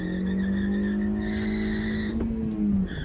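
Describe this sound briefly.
Honda Civic's 1.8-litre four-cylinder petrol engine revving hard under full acceleration, heard inside the cabin.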